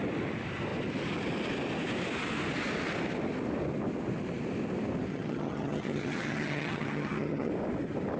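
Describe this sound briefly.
Small ocean waves washing over a shallow sandy shore, with steady wind buffeting the microphone.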